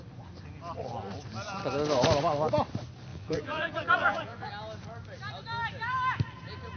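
Players calling and shouting across an open soccer pitch, loudest about one and a half to two and a half seconds in, with a couple of short sharp knocks, one near the start and one near the end.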